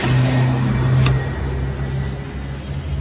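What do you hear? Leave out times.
Steady low drone of an engine running.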